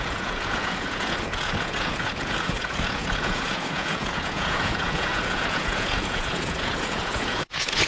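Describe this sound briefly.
Skis and a loaded pulk sliding over crusted snow, a steady scraping hiss.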